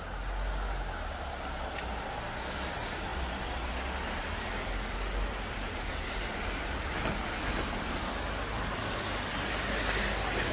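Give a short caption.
Cars passing on a city street.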